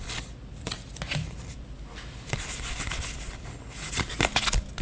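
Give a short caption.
Pokémon trading cards being handled and rearranged by hand.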